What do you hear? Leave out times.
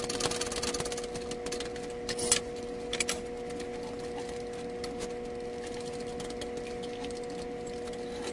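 Scattered metal clinks, knocks and chain rattles from an engine hoist and its chains as a metal battery box is worked into place.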